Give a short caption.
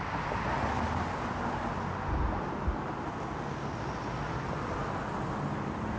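City street traffic.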